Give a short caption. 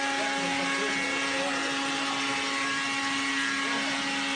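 Steady hum of a running motor, like a fan or blower: one constant drone with a fixed pitch and a hiss over it, unchanging throughout.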